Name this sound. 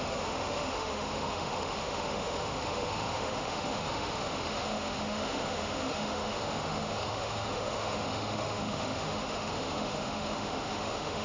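tractor mower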